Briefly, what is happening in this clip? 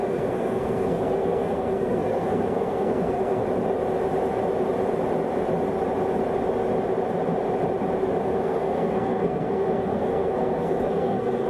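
Tokyo Metro Hanzomon Line subway train running at steady speed through its tunnel, heard from inside the passenger car: a loud, even rumble of wheels and running gear with a steady hum.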